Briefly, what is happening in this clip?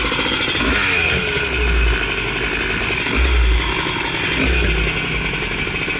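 Off-road motorcycle engine running as the bike is ridden, its revs rising and falling, with irregular low rumbles throughout.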